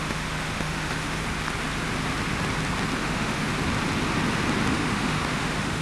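Steady hiss with a faint low hum and a few faint ticks: the background noise of an old film soundtrack.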